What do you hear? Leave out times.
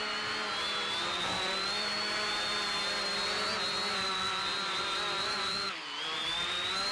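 X550AIOP quadcopter's electric motors and propellers whining, the pitch rising and falling as the throttle changes, heard over the analog FPV downlink with a hiss of radio static.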